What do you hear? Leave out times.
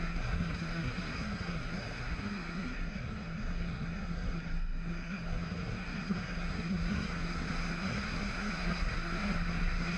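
VW Tiguan driving along a country road, heard from a camera on its bonnet.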